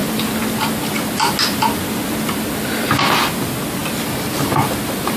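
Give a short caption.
Scattered clicks and brief scrapes of a screwdriver and small metal parts on the rear motor end of a Sunbeam Mixmaster Model 12 stand mixer during disassembly.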